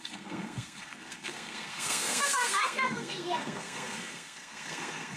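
Dry grain rushing as it is scooped and poured from a bucket, a hiss of about a second and a half in the middle, under quiet talk and a high voice.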